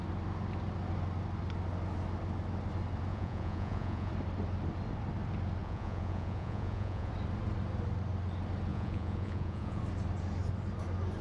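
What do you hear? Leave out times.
Diesel locomotive engines running with a steady low drone that holds at an even level.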